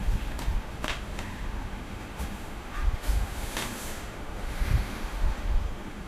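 Steady low rumble with a few sharp clicks, one about half a second in and a louder one about three and a half seconds in.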